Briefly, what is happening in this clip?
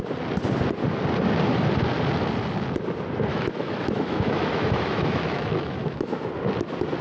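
Aerial firework shells bursting in quick succession: many sharp bangs over a continuous rolling rumble.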